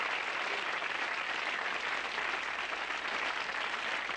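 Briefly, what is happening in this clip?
A studio audience applauding steadily.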